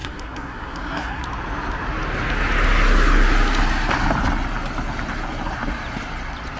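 A car passing close by on the street. Its tyre and engine noise swells to a peak about halfway through, then fades as it drives away. Light footsteps tick on the pavement underneath.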